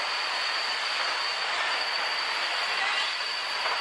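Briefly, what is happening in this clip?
Construction-site machinery running steadily: a loud, constant mechanical noise with a thin high whine over it, swelling a little now and then.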